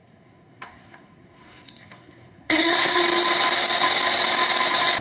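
Stainless-steel electric high-speed herb grinder switched on nearly two and a half seconds in, running with a loud, steady whir for about two and a half seconds, then cut off abruptly, its blades grinding dried medicinal herbs to a fine powder.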